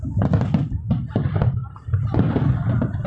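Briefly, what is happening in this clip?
Aerial fireworks shells bursting.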